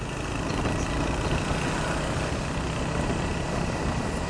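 Royal Enfield Hunter 350's single-cylinder engine running steadily as the motorcycle is ridden, a low drone that gets a little louder about a second in.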